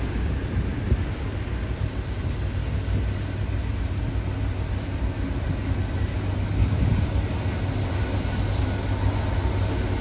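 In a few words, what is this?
freight train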